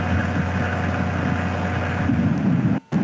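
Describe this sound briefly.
Steady low hiss and hum of the audio line.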